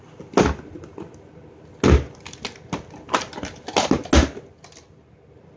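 A plastic VHS cassette being slid out of its cardboard sleeve and handled: a series of sharp knocks and scraping, rustling sounds.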